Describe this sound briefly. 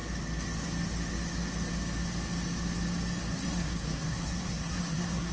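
A Tormach 1.5 HP CNC mill running a Kennametal HARVI III six-flute end mill through Inconel 718 under spraying flood coolant: a steady machining hum with held tones.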